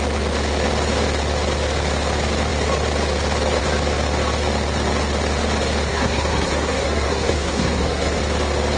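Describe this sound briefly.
Cessna 152's four-cylinder Lycoming O-235 engine and propeller running steadily in flight, a constant low drone with no change in power.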